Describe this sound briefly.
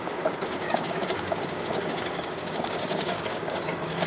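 Wooden spatula stirring and scraping in a heavy-bottomed metal pot as jaggery dissolves in water, with a fine crackle of the syrup starting to bubble.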